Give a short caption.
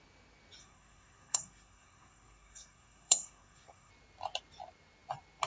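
Computer mouse clicking, about ten short clicks.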